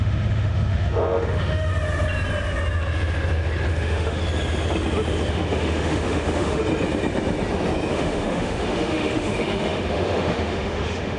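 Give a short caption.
Amtrak GE P42DC Genesis diesel locomotive passing close by at speed, its 16-cylinder engine droning low.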